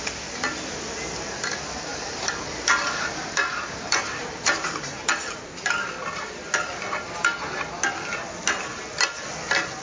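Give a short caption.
Taka tak: metal spatulas striking and scraping a large flat iron griddle as offal is chopped and fried, over a steady sizzle.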